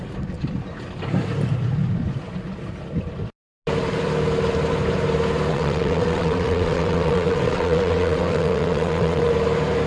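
Wind and water noise at first, then after a brief cut about three and a half seconds in, a small boat's engine running steadily at an even pitch.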